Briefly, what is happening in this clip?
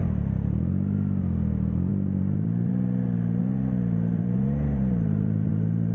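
Triumph Trident 660's inline three-cylinder engine through a Blackwidow 200 mm aftermarket exhaust, running at a steady road speed.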